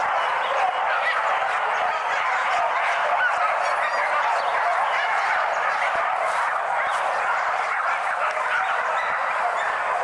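A pack of hunting dogs yelping and baying all at once, a dense, steady chorus of overlapping calls.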